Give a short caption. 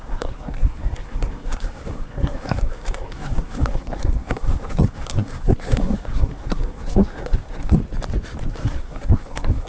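Running footsteps on pavement, a quick steady beat of footfalls with the microphone jostled at each stride.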